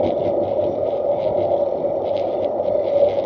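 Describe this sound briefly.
Steady rolling noise of a bicycle's tyres on an asphalt path, with wind and vibration on the action camera's case and light scattered crackles.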